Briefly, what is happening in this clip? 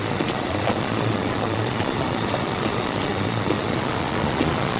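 Steady background ambience, a low hum and hiss.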